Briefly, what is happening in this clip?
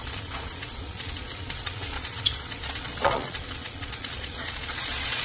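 Food frying in olive oil in a pan on the stove.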